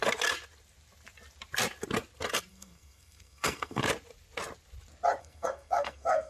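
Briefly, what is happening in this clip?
Metal spade digging in a garden bed: irregular scrapes and chops of the blade in soil, coming in short clusters of strokes.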